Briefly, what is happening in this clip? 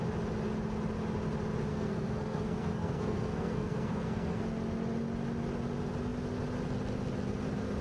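Car engine and road noise heard from inside the cabin while driving at speed.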